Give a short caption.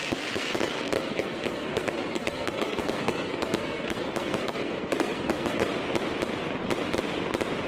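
Fireworks going off in a dense, unbroken barrage of bangs and crackling as aerial shells rise and burst.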